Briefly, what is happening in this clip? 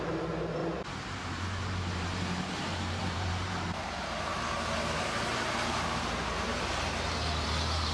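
A low, steady engine hum whose pitch shifts abruptly a couple of times.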